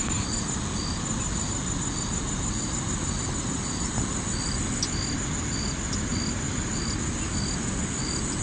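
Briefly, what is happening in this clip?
Insects calling steadily in the waterside grass.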